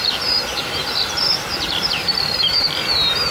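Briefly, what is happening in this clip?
Small birds singing and chirping continuously: many quick, high, downward-sweeping notes, over a faint steady background hum.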